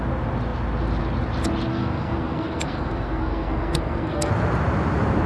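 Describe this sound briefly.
Steady outdoor street ambience: a low hum like distant traffic.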